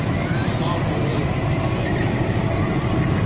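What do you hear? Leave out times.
Parade vehicles rolling slowly past with engines running.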